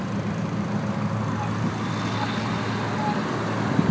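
Scania V8 diesel truck engine running as the truck drives around a roundabout, a steady low drone that grows slightly louder near the end.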